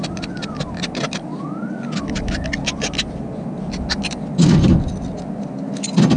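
Hand file rasping along the edges of cut aluminium channel and flat bar to take off the burrs, in short runs of quick strokes. Loose aluminium pieces clink together twice in the second half.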